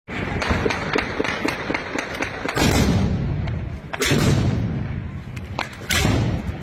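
Gunfire: a quick string of single shots, about four a second, then several much louder heavy shots, each followed by a long rumbling echo, a second or two apart.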